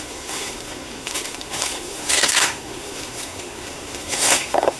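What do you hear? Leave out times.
Plastic wrap rustling in short, irregular bursts as it is cut, handled and stretched over a plastic seedling container.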